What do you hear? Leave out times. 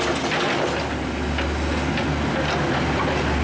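John Deere backhoe's diesel engine running steadily under load, with the steel bucket scraping and knocking on broken concrete and gravel several times.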